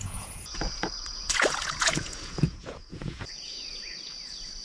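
Insects, crickets by the sound of it, trilling steadily, with a few sharp clicks and knocks between about one and a half and three seconds in.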